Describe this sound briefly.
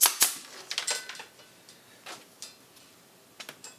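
Pneumatic pin nailer firing pins into the mitred corners of a wooden picture frame: single sharp pops at irregular intervals.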